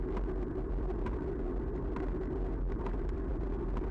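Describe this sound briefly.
Steady wind rumble on a bicycle-mounted camera's microphone and road noise as the bike rolls along a street, with frequent small clicks and knocks from bumps in the road surface.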